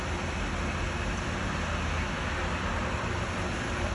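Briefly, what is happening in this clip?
Steady city street traffic, a low rumble of engines and tyres.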